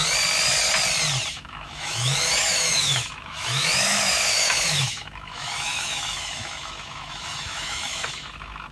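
The electric motor that turns the InMoov robot's torso, whining in five separate moves of about a second and a half each. Each whine rises and then falls in pitch as the motor speeds up and slows down, and the last two are fainter.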